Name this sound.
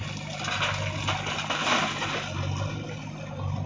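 backhoe loader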